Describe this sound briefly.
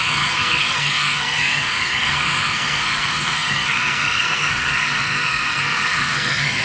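Gas brazing torch flame hissing steadily while a joint on a refrigerator compressor is brazed with silver brazing rod.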